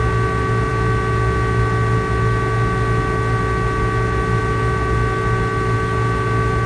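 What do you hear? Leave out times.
Steady low electrical hum with a few faint, steady high-pitched tones over it; nothing else happens.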